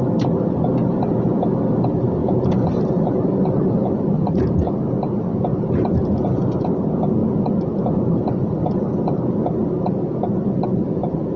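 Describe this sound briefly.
A dump truck's engine and road noise as it drives along, a steady drone.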